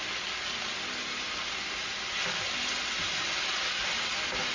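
Crumbled chicken sausage sizzling as it browns in a frying pan, stirred with a wooden spoon, with a few faint clicks. The sizzle gets a little louder about halfway through.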